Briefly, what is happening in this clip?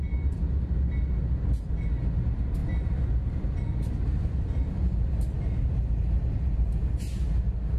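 BNSF freight train's cars rolling past close by: a heavy, steady rumble of wheels on rail, broken by sharp clanks now and then.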